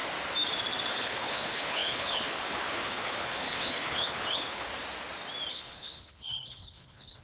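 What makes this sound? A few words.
waterfall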